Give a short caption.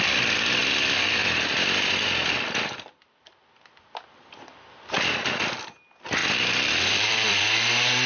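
Husqvarna 50 Rancher two-stroke chainsaw being pull-started again and again, the engine firing in short bursts and dying.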